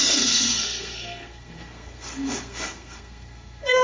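A woman's long exhaled breath as part of a vocal warm-up: a hissing rush of air that fades out over about a second. Near quiet follows, with two faint short breaths about halfway through.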